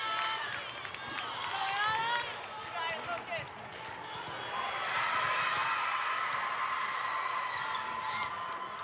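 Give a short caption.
Volleyballs thudding and bouncing on hard court floors in a large, echoing hall, with players' and spectators' voices throughout.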